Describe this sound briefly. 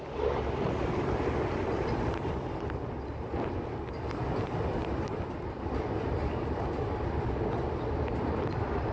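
Train running with a steady rumble.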